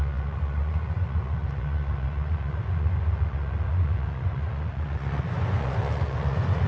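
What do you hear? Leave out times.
Canadian Pacific freight train's diesel locomotives rumbling slowly past.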